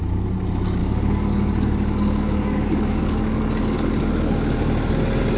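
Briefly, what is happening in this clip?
Sonalika tractor's diesel engine running under load, pulling a disc harrow on cage wheels through flooded mud to puddle the field for rice transplanting.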